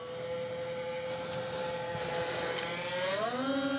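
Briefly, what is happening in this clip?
Radio-controlled model airplane's motor whining in flight.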